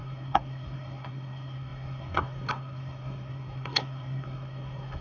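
Light clicks and taps of a metal water pump cover being handled and seated against the engine case, about five in all, spread out, over a steady low hum.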